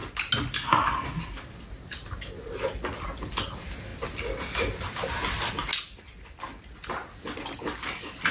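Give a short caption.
Ramen noodles slurped and chewed, with spoons and chopsticks clinking and scraping against bowls in short, irregular clicks.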